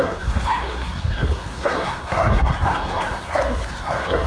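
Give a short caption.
A dog whining and grumbling in short, wavering sounds with a rubber toy held in her mouth.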